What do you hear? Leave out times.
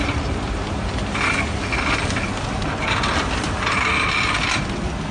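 Plastic packaging film crinkling and rustling as it is handled and fed over the rollers of a vertical form-fill-seal packing machine, in several irregular bursts.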